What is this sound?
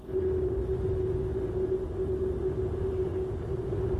Sound effects > Human sounds and actions
Wind noise (mimicked using hydro flask)
Created this sound using a metal hydro flask water bottle and blowing low continuous air above open lid. It sounded somewhat similar to wind noises someone may here through a cave or street alleyway. It also sounds a little like a walk in freezer but that is not the sound I was going for. Recorded with iphone 16 pro max and in quiet room.